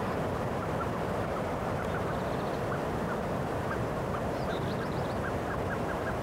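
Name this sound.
snowcock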